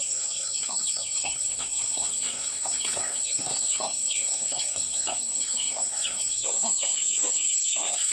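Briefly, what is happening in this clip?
Chickens and small birds give many short, quick chirps, over a steady high insect drone.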